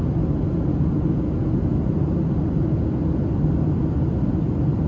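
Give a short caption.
Steady cabin noise inside a Boeing 737-700 on approach: a low, even rumble of its CFM56-7B turbofan engines and rushing airflow, heard from a window seat beside the engine.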